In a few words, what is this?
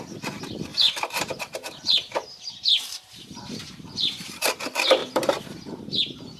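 birds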